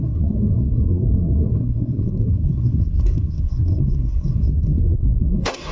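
A single loud, sharp rifle shot from a semi-automatic rifle, near the end, over a steady low rumble of wind on the microphone.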